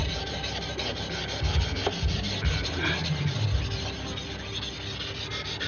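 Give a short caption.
A88 steel golok (machete) blade stroked rapidly back and forth by hand across a whetstone: a continuous scraping grind of steel on stone.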